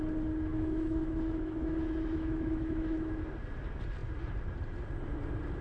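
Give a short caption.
Ninebot Max G30P electric scooter riding at a steady speed: a steady whine from its hub motor over a low rumble of tyres on pavement and wind.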